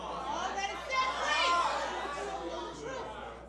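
Church congregation answering at once, many overlapping voices calling out and murmuring, echoing in a large hall; it swells to its loudest about one and a half seconds in and dies away toward the end.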